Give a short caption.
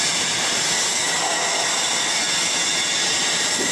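Roll forming machine running: a steady mechanical drone of motors and rollers with several high, steady whines over it.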